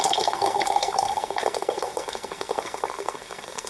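Nitro porter poured from a can into a stemmed glass chalice: a steady stream of beer into the glass with many small splashes and pops, fading toward the end as the pour finishes.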